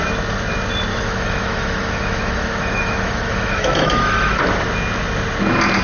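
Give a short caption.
A heavy diesel engine runs steadily.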